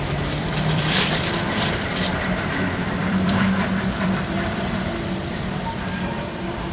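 Diesel engine of a Class 08 shunting locomotive running steadily at low revs as it creeps forward through the yard, a low even hum with a few faint clicks from the wheels over the pointwork.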